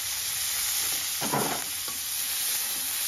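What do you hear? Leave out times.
Chilies, shallots and tomato sizzling in hot oil in a steel wok, stirred with a metal spatula: a steady frying hiss that starts suddenly.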